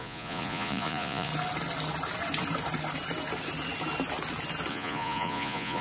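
Running water: a steady, even rush of flowing water, with a few faint high tones over it.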